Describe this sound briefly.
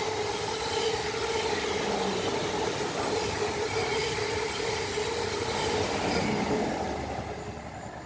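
South Western Railway passenger train running through a station at speed: a loud rush of wheels on rail over a steady tone.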